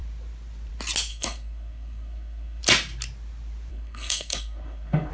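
Spring-loaded desoldering pump (solder sucker) snapping as it is fired, about every one and a half seconds, twice followed closely by a second click. It is sucking molten solder off the legs of a washing machine control board's triac to free the part.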